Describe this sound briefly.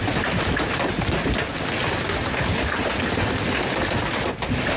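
Large hail pelting parked cars and gravel: a dense, steady clatter of countless hits on car bodies and the ground, with no letup.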